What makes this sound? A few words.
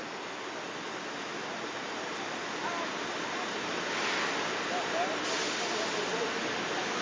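background noise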